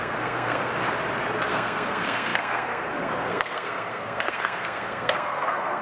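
Ice hockey play on a rink: skate blades scraping and carving the ice, with a few sharp clacks of sticks hitting the puck.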